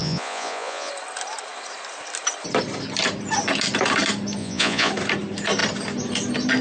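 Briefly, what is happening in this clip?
Steel bar clamps being tightened on a freshly glued pine panel: scattered light metal clicks and clinks as the screw handles are turned and the clamp parts knock together. Birds call faintly in the background with repeated low gliding notes.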